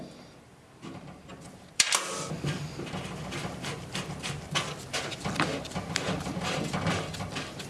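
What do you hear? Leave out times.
Metal ultrasonic transducers being handled on a steel plate: an irregular run of small clicks and knocks as they are set down and twisted onto threaded studs.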